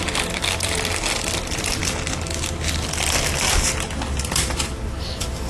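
Clear plastic wrapping crinkling as it is worked off a large telescope eyepiece, with one sharp click about three quarters of the way through.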